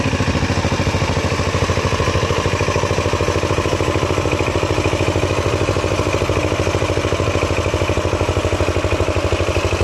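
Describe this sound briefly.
Single-cylinder diesel engine of a two-wheel walking tractor running steadily under load in a flooded rice paddy, with an even, rapid beat of firing strokes.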